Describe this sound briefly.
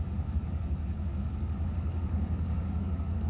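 Tug's diesel engine running steadily as it pushes a barge along the canal.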